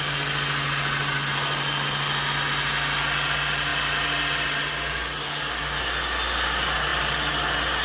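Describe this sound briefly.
Belt grinder running with a steel knife blank pressed against its abrasive belt, throwing sparks: a steady motor hum under a rough grinding noise. The grinding changes character several times as the blade is moved across the belt.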